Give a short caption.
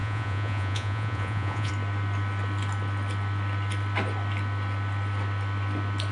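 A man chewing a mouthful of fried instant noodles and rice close to a lapel microphone, with wet mouth sounds and small scattered clicks, over a steady low hum.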